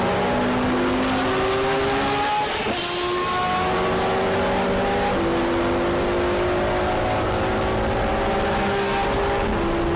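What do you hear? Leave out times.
In-car sound of a Volkswagen GLI touring race car's turbocharged four-cylinder engine at racing speed: revs climb through several upshifts, hold steady at high revs.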